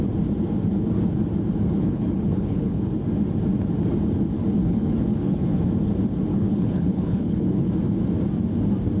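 Steady low rumble inside the cabin of a Boeing 737-800 rolling along the runway just after landing, with its spoilers raised: engine and rolling noise with no distinct events.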